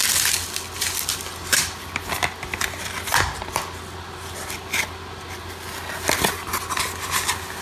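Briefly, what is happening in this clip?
Handling noise from unpacking a small cardboard box with a foam insert: scraping, rustling and tapping of cardboard and foam under gloved hands.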